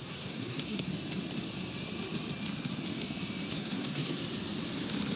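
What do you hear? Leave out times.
TOMIX N-gauge 733-3000 series model electric train running on plastic track.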